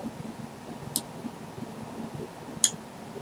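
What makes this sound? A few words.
computer mouse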